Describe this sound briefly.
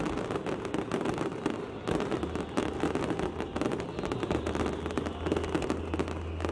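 Fireworks display at its height: many shells and crackling stars going off in quick succession, making a dense, continuous crackle of pops and bangs.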